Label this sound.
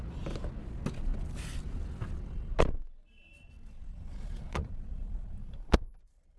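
car door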